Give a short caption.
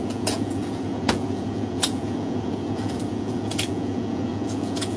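Butcher's knife clicking and scraping against bone and the plastic cutting board while deboning a leg: sparse, irregular sharp clicks.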